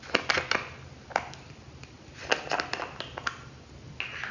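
Small plastic slime containers clicking and tapping against each other as they are handled and their lids taken off, a string of sharp light clicks in two clusters with a soft scrape near the end.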